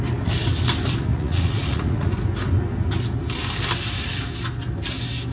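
Several short hissing sprays, each under a second long, the longest about three and a half seconds in, over a faint low hum.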